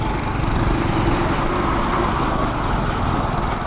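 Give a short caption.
Motorcycle engine running steadily as the bike is ridden along a road, under a constant rush of wind and road noise.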